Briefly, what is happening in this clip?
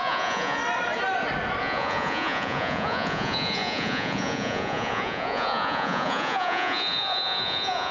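Basketball game in a gym: the ball dribbling and bouncing on the hardwood court, with short high sneaker squeaks, under steady voices of players and spectators, echoing in the large hall.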